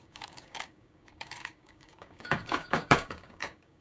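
Makeup brushes and small cosmetic tools clicking and clattering against each other as they are rummaged through, in scattered clusters of clicks that are busiest from about two and a half seconds in.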